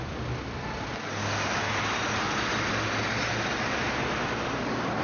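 Street traffic: a motor vehicle passing close, its engine hum and tyre noise swelling about one and a half seconds in and then holding steady.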